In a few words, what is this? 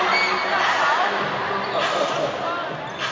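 basketball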